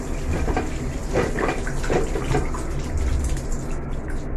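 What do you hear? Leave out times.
Water spraying from an electric shower head as the flow is turned off.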